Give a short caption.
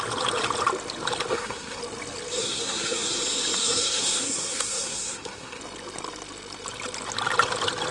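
Scuba diver breathing through a regulator, heard underwater.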